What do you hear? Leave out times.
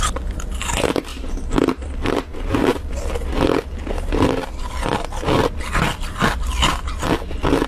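Frozen milk ice being bitten and chewed close to the microphone.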